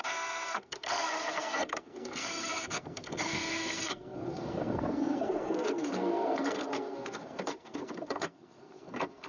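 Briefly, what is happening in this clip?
Metal clinks and knocks of tools and steel parts under a mini excavator's cab floor.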